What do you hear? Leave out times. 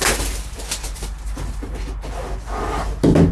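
Gloved hands opening a cardboard trading-card box and lifting out a card in a hard plastic case: scattered taps, knocks and scrapes of cardboard and plastic.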